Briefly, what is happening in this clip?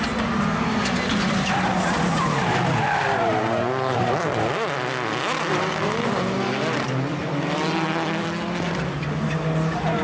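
Rallycross Supercars racing flat out, several engines at once revving high and falling back through gear changes, with tyres skidding.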